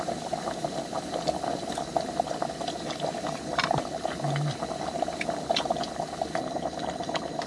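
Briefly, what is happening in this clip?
Pot of doenjang stew simmering on a portable burner: a steady bubbling, with scattered small clicks and pops.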